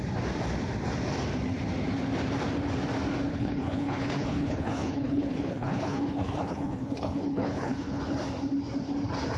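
Market–Frankford Line subway-elevated train running past, a loud steady rumble of wheels on rails with a steady hum coming in about a second in.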